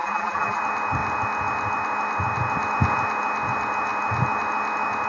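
Steady hiss with a thin, steady high whine behind it, broken by a few soft low thumps.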